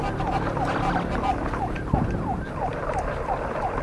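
Siren in a fast yelp pattern: quick falling sweeps repeated about three times a second, over a steady low rumble, with a single thump about two seconds in.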